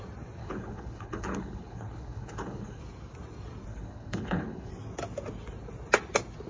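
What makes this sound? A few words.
handling noise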